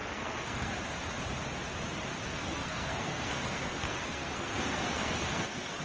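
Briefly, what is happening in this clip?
Strong wind on the microphone: a steady rushing noise.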